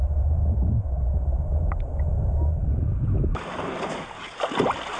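Muffled underwater rumble of moving seawater heard by a camera held below the surface. About three and a half seconds in it cuts off suddenly and gives way to a bright open-air hiss with a few brief crackles.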